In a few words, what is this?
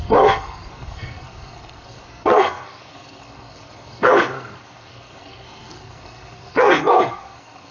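dog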